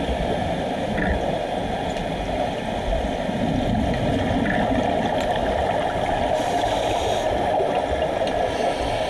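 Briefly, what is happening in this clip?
Scuba divers' exhaled regulator bubbles gurgling and rumbling, heard underwater.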